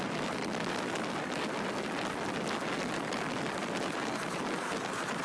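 Loud, steady wind buffeting the microphone over the road noise of a car travelling at speed.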